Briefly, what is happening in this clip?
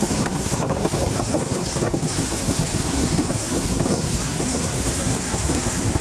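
Fast whitewater of the Waikato River rushing through the rapids and falls at Huka Falls: a loud, steady rush of water.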